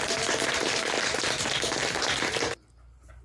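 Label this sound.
dog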